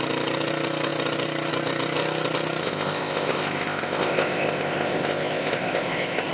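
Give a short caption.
Mud-bogging buggy's engine revved hard and held at high revs while its big tyres spin in the mud, throwing up spray.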